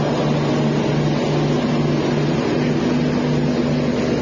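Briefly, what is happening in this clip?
Diesel engines of an Indian Railways Humsafar Express train running with a steady low hum.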